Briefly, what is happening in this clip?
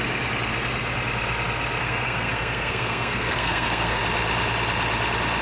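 Caterpillar CB-634C tandem drum roller's diesel engine idling steadily.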